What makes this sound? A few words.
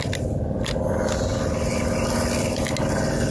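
RC truck motor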